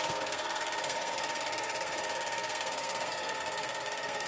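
Film projector running: a rapid, even mechanical clatter over a steady hum.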